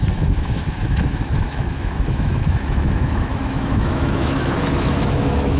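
Low rumble of a motor vehicle engine running close by, mixed with wind buffeting the microphone; a steady engine hum settles in during the second half, and the sound cuts off abruptly near the end.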